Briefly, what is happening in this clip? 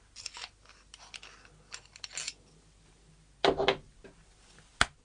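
Small metal tool handling on a tabletop.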